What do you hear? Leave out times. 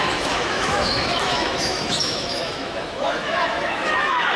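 A basketball bouncing and being dribbled on a hardwood gym floor during live play, in the echo of a large gym.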